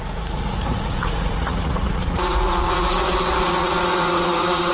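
Low engine and road rumble inside a police vehicle. About two and a half seconds in it cuts off abruptly, replaced by a steady whine of several held tones from an aircraft.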